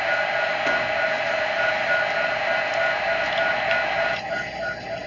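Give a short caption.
Model diesel locomotive running along the layout track: a steady electric-motor whir and wheel noise with a faint regular pulsing.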